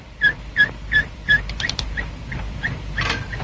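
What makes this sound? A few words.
air conditioner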